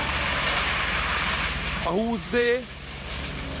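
BMW E36 sliding sideways on wet tarmac: its engine running under a steady hiss of tyres spinning through standing water. Two short shouts ring out, about two seconds in and again near the end.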